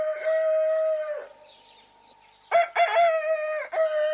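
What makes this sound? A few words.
rooster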